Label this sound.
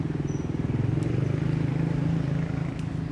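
vehicle engine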